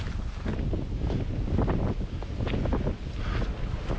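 Strong, gusty wind buffeting the microphone in a continuous low rumble, with the irregular scuff of footsteps on a dirt trail.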